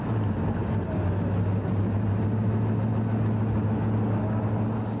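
Mud truck's engine running steadily, a loud low drone held at an even pitch.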